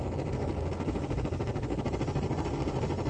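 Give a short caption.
Vintage East German Barthel benzine (petrol) camping stove burning, its pressurised burner giving a steady, even rushing noise. The burner has caught with a blue flame on the third attempt after priming.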